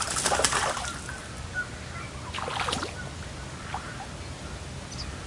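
Water splashing at the river's edge in two bursts, the first lasting about a second and the second shorter, about three seconds in.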